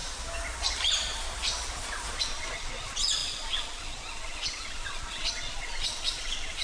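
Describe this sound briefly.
Pied butcherbirds duetting.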